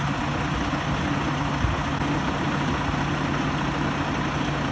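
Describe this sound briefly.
Heavy truck's 605-horsepower Cummins diesel idling with a steady low hum.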